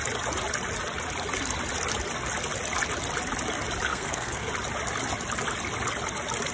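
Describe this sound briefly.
Steady running-water noise, like a trickling stream.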